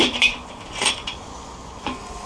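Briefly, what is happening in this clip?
Metal dome lid of a PRO-Q Excel 20 bullet smoker being handled and lifted off.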